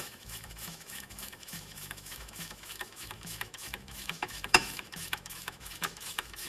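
Ratchet with a 17 mm socket clicking in quick runs as it snugs up a brake caliper bracket bolt, with one louder metallic click about four and a half seconds in.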